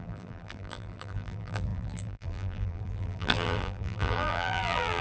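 JCB 3DX backhoe loader idling low with scattered clicks and rattles. About three seconds in comes a louder squealing creak that slides down in pitch.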